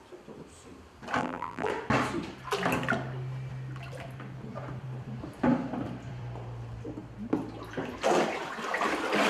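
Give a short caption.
Pulp slurry in a stainless-steel papermaking vat stirred hard with a wooden stick to mix the paper fibres through the water.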